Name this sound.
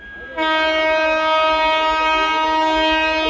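train horn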